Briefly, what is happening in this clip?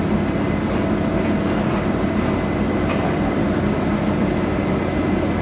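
Heavy railway track-construction machinery running steadily, with a thin steady whine over a low drone.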